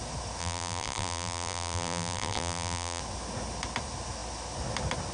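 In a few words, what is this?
mouse click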